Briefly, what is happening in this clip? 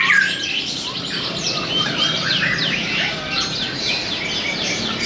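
Many caged small birds chirping and calling at once, a dense chatter of short high calls.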